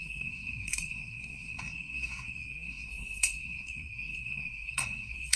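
Stick-wood campfire burning with a low steady rumble and a few sharp crackling pops, over the steady high chirring of crickets.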